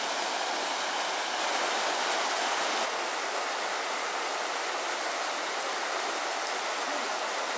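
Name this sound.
river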